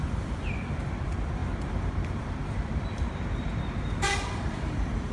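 Double-decker bus running with a low, steady rumble, and a short horn toot about three and a half seconds in.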